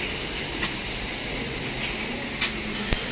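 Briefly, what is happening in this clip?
London Underground Bakerloo line tube train (1972 Stock) pulling into the platform and braking to a stop.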